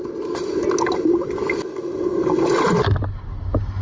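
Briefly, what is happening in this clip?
Breaking shorebreak waves and water washing over a camera held at the waterline, with gurgling and splashing.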